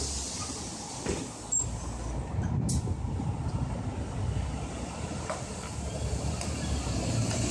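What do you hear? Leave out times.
Low rumble of city bus engines running at a stop.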